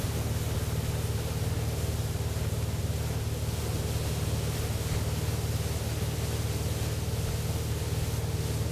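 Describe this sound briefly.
Motorboat engine running at a steady towing speed, a constant low drone, under a rushing hiss of wind on the microphone and churning wake water.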